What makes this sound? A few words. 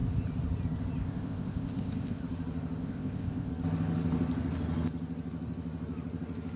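boat engine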